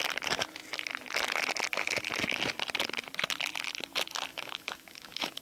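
Plastic packaging crinkling and crackling in the hands, with many sharp clicks and crunches, as a small toy is unwrapped.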